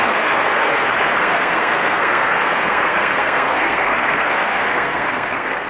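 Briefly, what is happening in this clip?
A large concert audience applauding steadily, greeting the soloist and orchestra before the piece.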